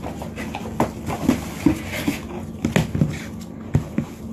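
Hands handling banded decks of game cards over plastic packaging: a string of light taps and knocks with some rustling in between, the sharpest knock about three seconds in.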